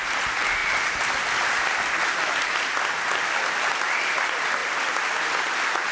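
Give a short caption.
Large standing audience applauding.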